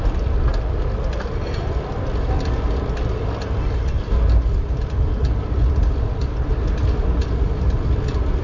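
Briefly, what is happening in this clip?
Steady low rumble of wind and road noise on an action camera riding on a moving bicycle.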